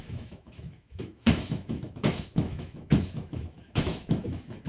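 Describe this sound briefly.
Gloved punches and kicks landing on a free-standing heavy punching bag, coming in irregular flurries of two to four hits with short pauses between.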